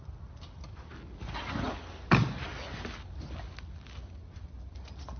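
A dog hopping about in light snow and snapping at falling flakes: faint scuffs of its paws and light jingling, with one louder sudden noise about two seconds in.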